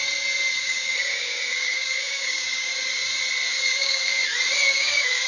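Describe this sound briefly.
A Makerfire Armor Blue Bee 65 mm micro quadcopter hovering and flying, its four tiny motors and propellers giving a steady high whine.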